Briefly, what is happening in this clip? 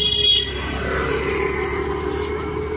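A motor vehicle passes close by, its engine running with a low rumble.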